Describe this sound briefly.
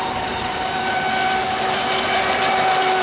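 Radio-controlled speedboat running flat out, a steady high whine with the hiss of its spray, getting louder as it passes close.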